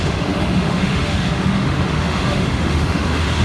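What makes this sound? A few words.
freight train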